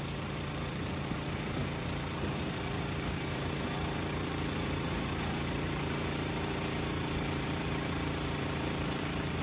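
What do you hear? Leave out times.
An engine running steadily at idle.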